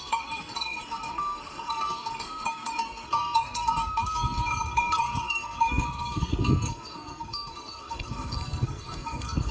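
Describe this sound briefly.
Many livestock bells on a flock of sheep and goats, jingling and clanking without a break as the animals move.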